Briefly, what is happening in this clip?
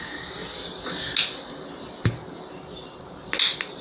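Sharp clicks and two dull knocks from hands working an SD card at the card slot on the front panel of a Ricson RAV-2336 speaker, over a faint steady hiss.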